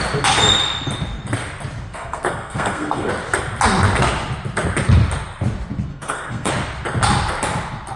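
Table tennis balls clicking sharply on bats and table tops during rallies, an irregular run of quick ping-pong hits in a large sports hall.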